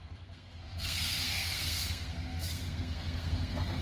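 Diesel-electric locomotive drawing a passenger train close past, its engine rumbling low and steady and getting louder as it nears. A loud hiss sounds from about one to two and a half seconds in.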